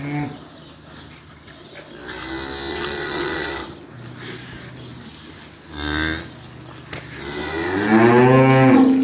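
Low moos from a Holstein cow calling to her newborn calf just after calving: four calls, two short and two longer, the last one near the end the loudest and longest.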